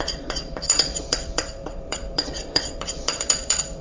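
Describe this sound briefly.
Metal teaspoon tapping and scraping against a small china dish, knocking powdered spice out of it: an irregular run of light clinks.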